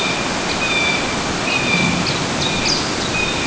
Steinbachtal, entering the dell, WLD
entering the dell of the brook Steinbach, WLD, world listening day
Germany